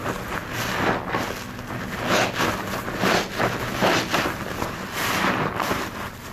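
Soapy bath sponges squeezed and worked in a basin of detergent water thick with foam: wet squelching and swishing of suds, a squeeze about every second, loudest around the middle.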